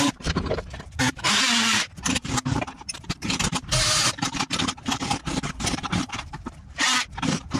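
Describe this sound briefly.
A power cutting tool cutting into rusted sheet-metal body panel in short bursts, stopping and starting. Its whine rises and falls in pitch as it loads up in the metal.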